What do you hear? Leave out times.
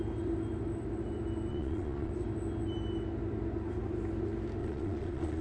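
London double-decker bus heard from inside the upper deck, its engine running with a steady hum.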